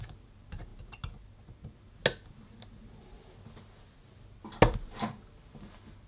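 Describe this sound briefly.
Handheld spot-welder pens pressing a terminal tab onto a battery cell at a higher power setting: scattered light clicks and taps.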